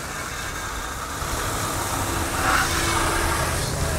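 Motul spray cleaner being sprayed onto the motorcycle after a wash to keep water spots off: a faint, steady hiss.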